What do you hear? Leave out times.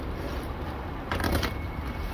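Plastic stretch wrap and tape crinkling and rustling as they are pulled and torn off a wrapped machine, with a few sharp crackles.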